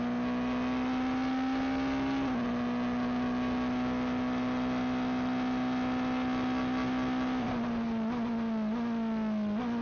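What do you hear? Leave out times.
Formula Two race car's turbocharged four-cylinder engine heard from the onboard camera at high revs under power.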